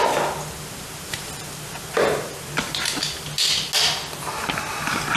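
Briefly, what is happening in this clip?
Scattered knocks and clicks of things being handled.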